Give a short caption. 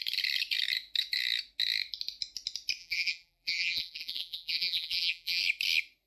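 A recording of swiftlet calls played through an Audax horn tweeter.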